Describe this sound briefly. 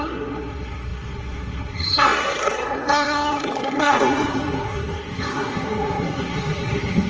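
Locomotive air horn of an oncoming Argo Parahyangan train sounding the Semboyan 35 signal again and again: about eight blasts of a multi-note chord, growing louder and coming closer together.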